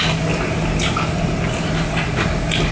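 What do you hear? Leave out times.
Eating sounds: soft, scattered wet clicks and smacks of chewing and lips, over a faint steady low hum.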